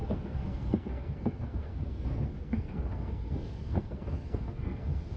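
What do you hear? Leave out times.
Pennsylvania Railroad #331 steam locomotive rolling along the track, heard from its cow catcher close to the rails: a steady low rumble with irregular clicks and knocks of the wheels over the rail joints.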